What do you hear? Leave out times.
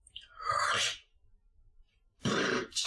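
A beatboxer's mouth and throat sounds.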